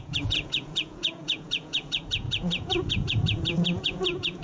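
A wader calling a fast, steady string of short, high notes that each slur downward, about seven a second without a break: the insistent repeated calling of a shorebird near its nest.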